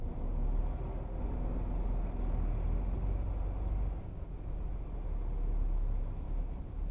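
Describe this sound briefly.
Steady low engine rumble and road noise heard from inside a vehicle's cab, driving slowly in dense traffic.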